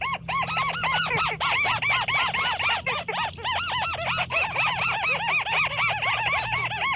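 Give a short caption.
White-browed crake calls.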